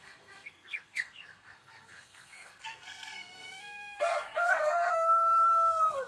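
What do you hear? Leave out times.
Silkie chickens clucking and peeping.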